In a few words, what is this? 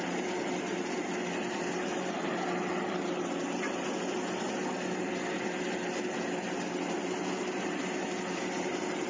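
excavator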